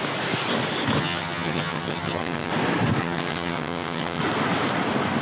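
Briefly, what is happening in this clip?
Steady rushing of a mountain stream.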